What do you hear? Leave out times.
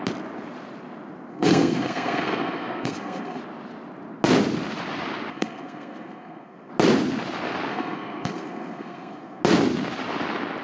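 A 100-shot, 1.5-inch fireworks cake (РС9530 'КПСС') firing shot after shot.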